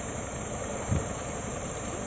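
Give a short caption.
Mitsubishi Strada Triton pickup's engine idling steadily while the truck sits bogged in mud, under a constant high-pitched drone. A few dull thumps from digging in the mud come through.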